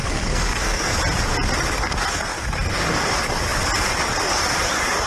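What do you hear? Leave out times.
Wind buffeting the microphone during a downhill ski run, over the steady hiss of skis sliding on snow.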